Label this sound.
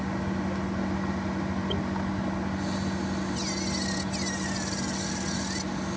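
rotary tool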